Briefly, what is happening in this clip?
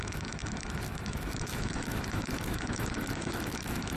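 Wind and wet-road noise crackling constantly on an action camera's microphone on a motorcycle riding on a rain-soaked road, with a faint steady engine hum underneath.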